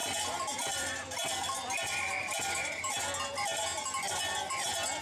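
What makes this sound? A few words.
bell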